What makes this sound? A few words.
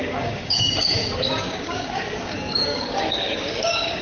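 scoreboard buzzer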